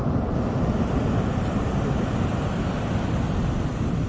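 Ocean surf washing onto a beach, heard as a steady rush, with wind rumbling on the microphone.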